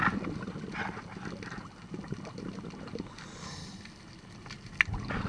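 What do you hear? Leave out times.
Muffled underwater sound through a camera housing.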